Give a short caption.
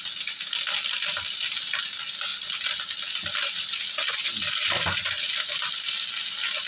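Rice vermicelli sizzling with a steady hiss as it is stir-fried in a wok, with a knock or scrape of the metal spatula against the pan now and then.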